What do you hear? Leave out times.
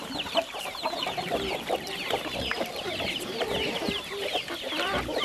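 Chickens clucking, with the odd crow, over a steady, dense high chirping.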